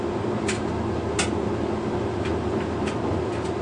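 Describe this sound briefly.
Hoover Link X Care HLX C10DRGR condenser dryer running a Lingerie cycle: a steady drum-and-fan drone with a constant hum, with scattered light clicks throughout.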